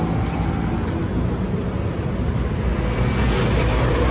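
Low rumble of road traffic, swelling louder near the end as a vehicle passes.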